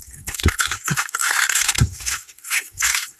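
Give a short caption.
Cats crunching and chewing crispy puffed snack balls: a rapid, irregular crackle of bites.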